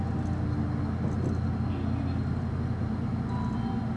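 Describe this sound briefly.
Electric train heard from the driver's cab: a steady running rumble and motor hum.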